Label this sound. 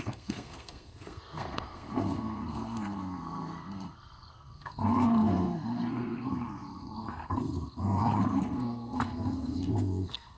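dog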